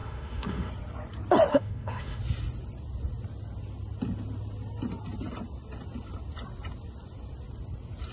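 A single short cough about one and a half seconds in, over a steady low hum; a faint steady hiss sets in just after it and runs on.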